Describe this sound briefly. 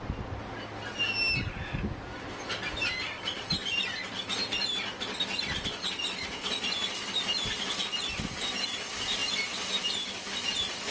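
Small thresher's spinning wire-toothed drum beating and stripping grain heads held into its hopper.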